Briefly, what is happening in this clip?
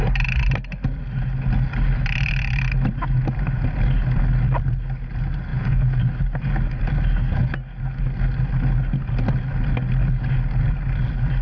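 A mountain bike riding a rough forest trail, heard through a camera mounted on the bike: a steady low rumble of riding noise with scattered knocks from bumps.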